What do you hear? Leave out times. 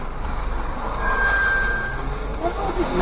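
Low, steady rumble of a car's engine and cabin as the car creeps forward and stops, left idling.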